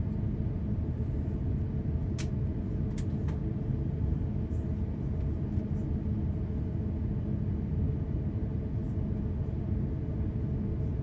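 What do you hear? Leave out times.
Steady low cabin rumble of an Airbus A350-1000's Rolls-Royce Trent XWB engines idling, heard from inside the cabin, with a few faint clicks.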